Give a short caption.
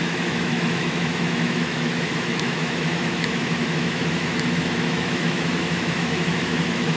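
Steady machine hum with several held tones that does not change.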